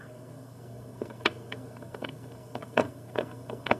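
Scattered light clicks and taps, about a dozen at irregular spacing, over a low steady hum.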